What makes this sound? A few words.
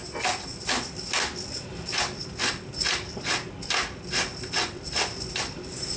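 pepper mill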